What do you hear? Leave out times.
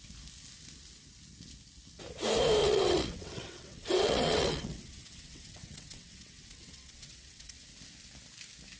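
Wood fire and hot embers crackling faintly with small scattered pops, and frog-meat skewers sizzling over the coals.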